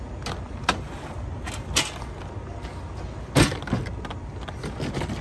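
Metal clunks and clicks of a Freightliner's battery-box cover under the cab step being unlatched and lifted open, the loudest knock about three and a half seconds in, over a steady low rumble.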